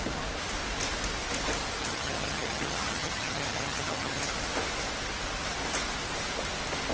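Steady rain falling: an even hiss flecked with the ticks of individual drops.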